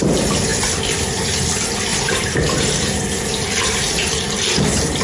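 Kitchen tap running into a glass bowl in a stainless steel sink as sardines are rinsed by hand, a steady rush of water broken by three short knocks.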